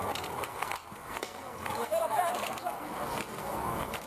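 Roller hockey play: inline skate wheels rolling and scraping on the hard rink floor, with sticks clacking against the puck and each other.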